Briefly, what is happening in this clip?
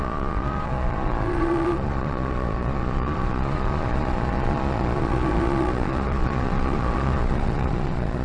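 Audi R8's 5.2-litre V10 heard from inside the cabin under track driving.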